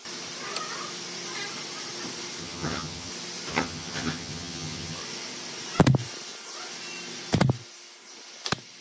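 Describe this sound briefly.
Pneumatic brad nailer firing nails into a pine table frame.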